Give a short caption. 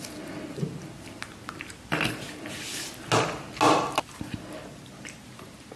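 Close-up eating sounds: soft chewing.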